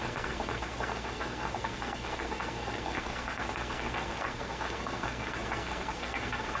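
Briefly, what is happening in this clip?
Pot of seafood doenjang jjigae (soybean-paste stew) boiling on a gas burner: a steady fine bubbling crackle.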